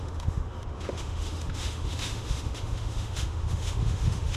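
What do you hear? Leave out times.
Tree-climbing gear in use: boots stepping onto metal climbing sticks and rope aiders, giving scattered clicks, knocks and scrapes against the trunk, over a steady low rumble.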